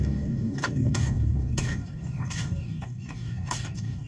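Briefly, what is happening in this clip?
Steel spatula scraping and clinking against a steel kadai as chunks of badhar pickle are stirred through the spice masala, in irregular scrapes and taps.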